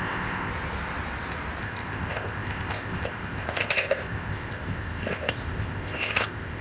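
Blue Bay Shepherd gnawing and crunching a frozen raw tilapia, with scattered crunches; the sharpest come about three and a half seconds in and again about six seconds in. A steady low rumble runs underneath.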